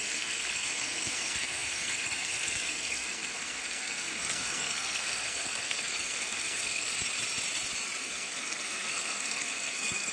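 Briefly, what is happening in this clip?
Electric angle grinder cutting a channel into a brick wall for wiring conduit: a steady, high-pitched whine and grinding of the disc in the brick.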